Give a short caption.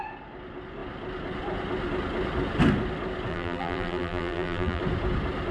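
Jelcz 004 fire tanker's diesel engine idling steadily.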